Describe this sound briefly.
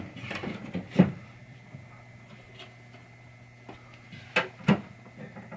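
Back glass of a 1973 Williams Travel Time pinball machine being slid into its wooden backbox and pushed into place.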